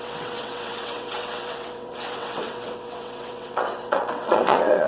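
Thin plastic wrapping crinkling and rustling as it is pulled off an aquarium filter, growing into louder irregular crackling near the end.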